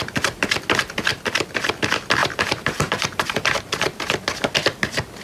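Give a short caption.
Hand-shuffling of a tarot deck.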